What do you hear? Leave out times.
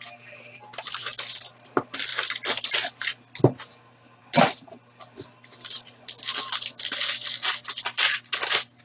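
Foil wrappers of Black Diamond hockey card packs being torn open and crinkled by hand, in repeated rustling rips.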